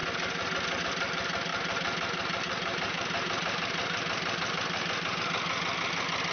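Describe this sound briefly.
Korean walking tractor (power tiller) towing a trailer, its single-cylinder diesel engine chugging with a rapid, even knock that grows steadily louder as it approaches.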